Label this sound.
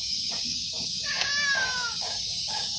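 dog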